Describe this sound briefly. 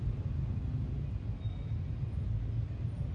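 Busy city street traffic: cars, vans and motorcycles running close by, a steady low engine noise with no break.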